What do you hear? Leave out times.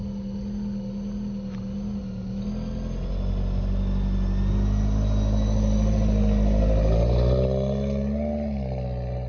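Lifted 4x4 off-road vehicle's engine running as it drives off, with a deep rumble underneath.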